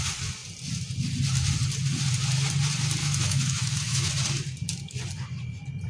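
Granulated sugar pouring out of a plastic bag onto cut raw mango pieces in a steel bowl: a steady granular hiss with the bag crinkling, tailing off about four and a half seconds in.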